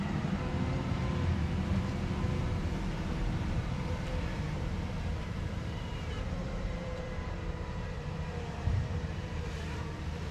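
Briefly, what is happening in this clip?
JCB 435S wheel loader's diesel engine working a maize silage pit, its revs rising and falling over and over as it pushes and lifts the silage with a buckrake.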